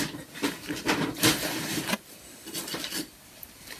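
Multi-purpose compost being pressed down by hand in a pot and scooped: soft rustling and scraping for about two seconds, then a few lighter rustles that die away.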